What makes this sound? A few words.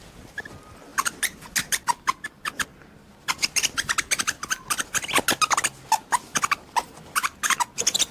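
duck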